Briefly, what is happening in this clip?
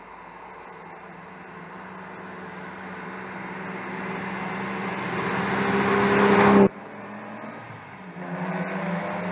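Aston Martin DBS V12 engine accelerating toward and past, growing louder and rising in pitch through the gears. It comes in several short clips, each cut off suddenly.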